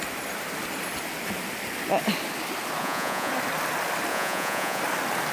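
A small mountain stream rushing and splashing steadily as it cascades over rocks, growing a little louder about two and a half seconds in. A brief vocal sound comes about one and a half seconds in.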